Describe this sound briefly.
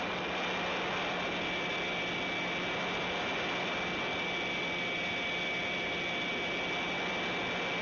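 Radio-controlled model aircraft's motor and propeller, heard through its onboard camera: a loud, steady whine over rushing wind noise.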